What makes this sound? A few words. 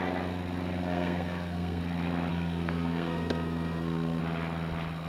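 engine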